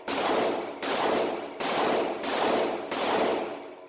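Five shots from a stainless RIA AL3.1 .357 Magnum snub-nosed revolver, fired double action at a steady pace about three-quarters of a second apart. Each report echoes off the walls of an indoor range.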